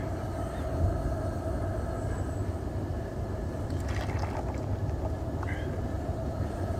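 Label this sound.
ladle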